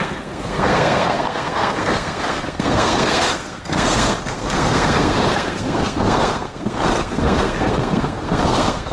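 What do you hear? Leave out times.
Skis sliding and turning through snow, a rushing hiss that swells and eases with each turn, mixed with wind buffeting the helmet-mounted microphone.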